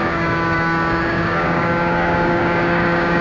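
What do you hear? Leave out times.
Air rushing past the onboard camera of a Dynam Hawk Sky electric RC plane, with a few light clicks.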